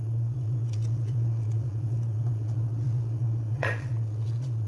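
A steady low hum, with faint handling clicks and one sharp tap about four seconds in as a hand reaches into a plastic salad spinner with arugula leaves.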